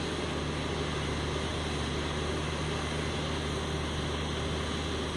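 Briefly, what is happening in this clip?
Heavy diesel engine of earthmoving machinery running steadily, a constant low drone with no breaks.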